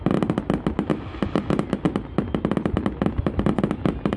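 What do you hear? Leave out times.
Fireworks display: a dense, rapid stream of crackling and popping bursts.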